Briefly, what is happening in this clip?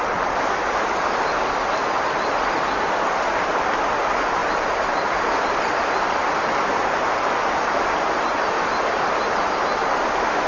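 Steady rush of a shallow mountain river flowing over stones.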